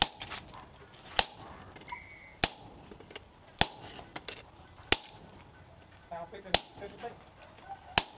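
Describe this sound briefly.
Hammer blows on a hot steel machete blank lying on a steel post anvil.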